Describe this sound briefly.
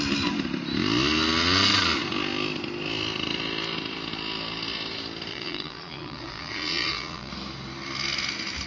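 Small yellow dirt bike's engine revving and pulling away.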